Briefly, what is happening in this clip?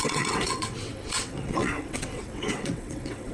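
Metal spoon scraping and clinking inside a small tin can and against a glass bowl while the can's red sauce is scooped onto rice.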